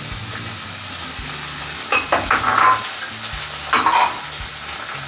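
Rice and freshly added red bell pepper strips sizzling as they fry in oil in a metal pot. A wooden spatula scrapes and knocks against the pot a few times around the middle, with the loudest knock near the end.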